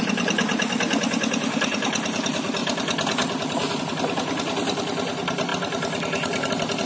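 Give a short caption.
Two-wheel hand tractor engine running steadily as it ploughs a wet rice paddy, with a fast, even chugging beat.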